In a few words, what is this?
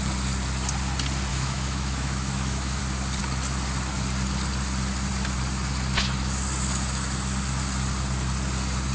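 boat engine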